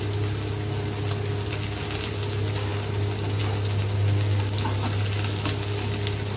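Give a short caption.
Sliced onions sizzling and frying in hot oil in a black kadai, over a steady low hum.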